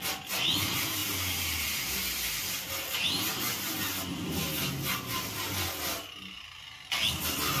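Makita angle grinder with a wire cup brush spinning against a metal bathtub drain flange, scouring it down to clean metal before epoxy goes on. The motor's whine rises and falls as the brush is pressed and eased, and it briefly drops away about six and a half seconds in.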